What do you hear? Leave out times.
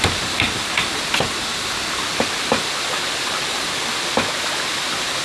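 Knife cutting and shaving a bamboo pole.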